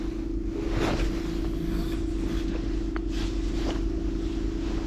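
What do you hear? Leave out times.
A steady low mechanical hum, like a motor or engine running nearby.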